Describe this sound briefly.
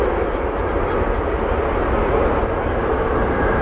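Boeing 777-200ER's twin jet engines running as the airliner lines up and begins its takeoff roll, heard from behind: a loud, steady rushing jet noise with a faint steady whine.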